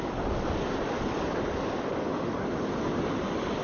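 Ocean surf washing up the beach with wind buffeting the microphone: a steady, even noise with no distinct strikes.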